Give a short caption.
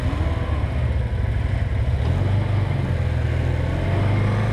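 Side-by-side UTV engine running under way on a rough dirt trail, its pitch stepping up and down as the throttle is worked.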